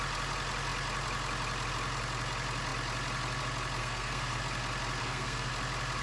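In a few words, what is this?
diesel engine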